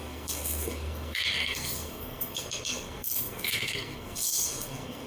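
Metal kitchen utensils clinking and scraping in a few short, sharp knocks, the loudest about one and a half seconds in and again past the three-second mark.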